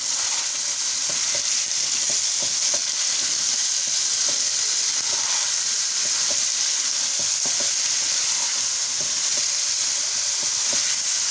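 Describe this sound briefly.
Chicken pieces, sliced onions and potato cubes sizzling in hot oil in a metal karahi, with a wooden spatula scraping and knocking against the pan as they are stirred.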